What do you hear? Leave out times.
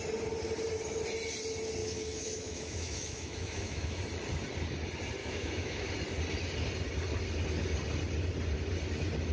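Freight train hauled by an electric locomotive rolling along the line.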